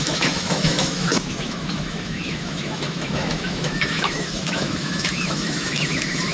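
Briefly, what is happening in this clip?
Scattered light clicks and knocks.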